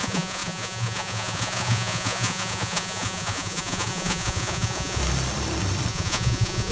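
Cake fountain sparkler candle fizzing with a steady hiss and a few faint crackles.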